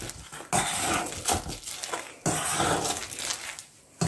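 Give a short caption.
Metal potato masher pressing through soft cheese and onion in a stainless steel bowl, squishing and clinking against the bowl.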